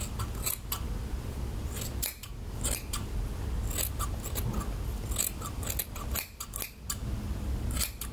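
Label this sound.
scissors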